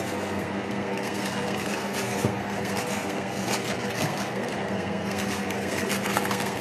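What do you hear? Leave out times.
Thin plastic carrier bag rustling and crinkling as it is handled and pulled open around a frozen block of fish, over a steady low hum.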